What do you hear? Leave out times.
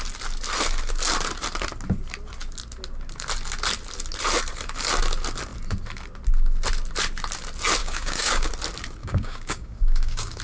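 Foil trading-card packs of Panini Prizm soccer being torn open and their wrappers crinkled by hand, an irregular run of crackling and tearing.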